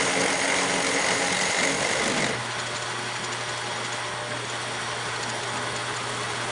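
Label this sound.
milling machine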